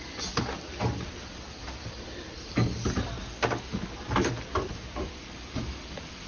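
Small potted succulents being set down and arranged on a surface: scattered light knocks and clicks at irregular intervals.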